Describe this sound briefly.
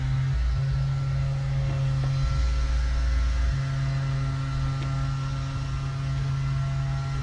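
A motor running steadily with a humming whine.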